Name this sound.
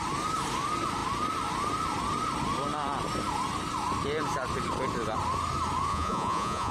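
siren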